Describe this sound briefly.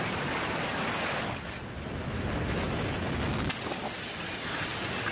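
Loud, continuous rumbling noise from controlled building demolitions, concrete structures collapsing with wind buffeting the microphone. The sound changes abruptly several times as one demolition gives way to another.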